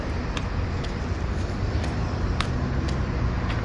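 Steady low outdoor rumble of road traffic, with a few sharp taps of footsteps on paving.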